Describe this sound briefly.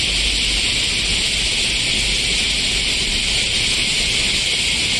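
Steady high-pitched hiss.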